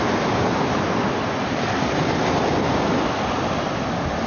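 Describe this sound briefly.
Low surf breaking and washing onto a sandy beach in a continuous rushing wash that swells and eases.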